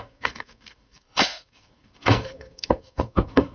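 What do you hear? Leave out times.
Cordless brushless impact wrench spinning with no load in about ten short trigger pulls, each run rising quickly to a steady high motor whine and cutting off; a couple ramp up more slowly under partial trigger. The motor draws its power from a DeWalt 20V battery through an adapter.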